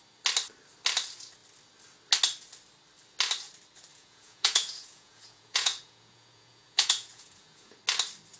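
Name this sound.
solenoid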